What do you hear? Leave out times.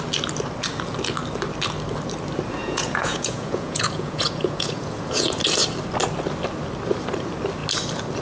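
Close-miked eating of shellfish: quiet wet chewing and mouth smacks, with many short sharp clicks and crunches as the shells are bitten and pulled apart by hand.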